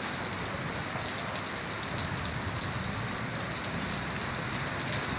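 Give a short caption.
Steady heavy rain hissing on a wet street.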